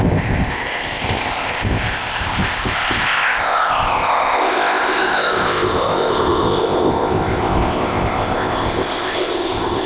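Four engines of a large radio-controlled scale model Avro Lancaster running as it lands and rolls along a grass strip. The engine note drops in pitch about three to four seconds in as the model passes.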